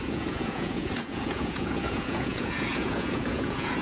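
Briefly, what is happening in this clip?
Milking-parlour machinery running: the milking machines' vacuum and pulsation system makes a steady, busy mechanical noise, strongest in the low range. A few sharp knocks stand out.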